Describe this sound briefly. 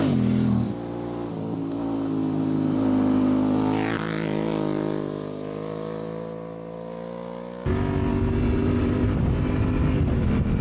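Yamaha Ténéré 700 parallel-twin engine, on a build made louder, being ridden and revved on a dirt track, its note rising and falling.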